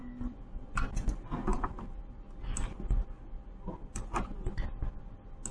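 About half a dozen light, sharp clicks and taps, irregularly spaced, over a faint steady low hum.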